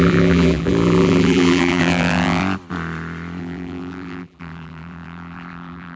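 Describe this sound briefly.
A 250 dirt bike's single-cylinder engine revving up and down as the bike pulls away and rides across the field.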